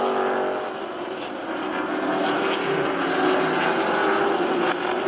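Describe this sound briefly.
Stock-car racing engines running hard around a short oval, their pitch rising and falling over and over as the cars come past and drive away down the straights and through the turns.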